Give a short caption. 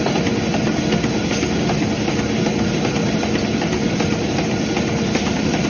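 Rolam LC Series automatic folder gluer running at speed, its chain conveyors carrying cardboard box blanks through the machine. The noise is a steady, dense mechanical rattle with a constant low hum and a faint high whine.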